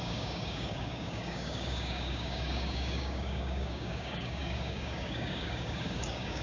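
A low, steady rumble that swells for about two seconds near the middle.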